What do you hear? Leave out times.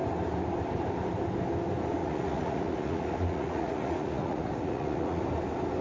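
Interior of an ALe 801/940 electric railcar running at speed: a steady rumble of wheels on rail with a constant humming tone and an occasional knock over the rail joints.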